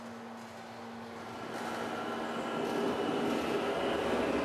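New York City subway train running through the station, its rumble growing steadily louder over a few seconds, with a steady whine from the traction motors.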